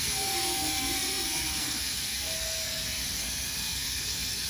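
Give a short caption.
A 7200-series electric train standing at the platform with a steady hiss.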